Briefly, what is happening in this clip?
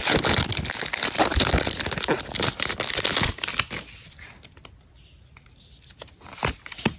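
A Magic.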